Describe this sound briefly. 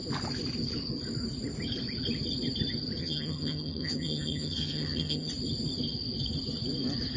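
A steady, high insect chorus runs throughout, in two pulsing bands, over a steady low rumble.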